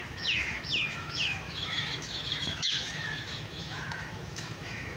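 A bird chirping faintly in quick high calls that fall in pitch, four in a row about twice a second. Scattered chirps follow, with one sharper chirp about three seconds in.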